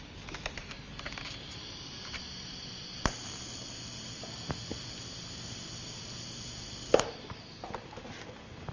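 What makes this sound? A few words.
TIG welder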